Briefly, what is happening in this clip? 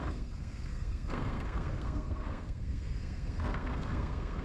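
Mountain bike riding fast down a dirt trail.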